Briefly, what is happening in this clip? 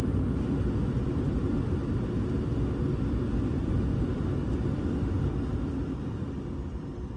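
Boeing 737-900ER's CFM56-7B engines heard from inside the cabin during the landing rollout.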